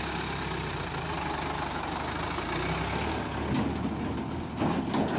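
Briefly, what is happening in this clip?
Sonalika 55 HP direct-injection diesel tractor engine running steadily while the tractor moves with its loaded trailer.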